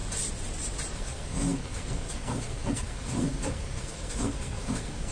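Ballpoint pen scratching across paper in a run of short, irregular strokes as lines are drawn, faint at first and more frequent after about one and a half seconds in.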